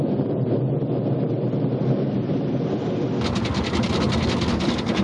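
Car wash running, heard from inside the car: a steady low rumble of spray and machinery. About three seconds in it changes abruptly to a brighter, louder hiss with a fast, even pattering, like water or brushes beating on the car body.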